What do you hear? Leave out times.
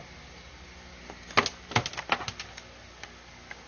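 A plastic toy remote-control car and its cardboard box insert being handled as the car is unpacked: a scatter of sharp clicks and knocks.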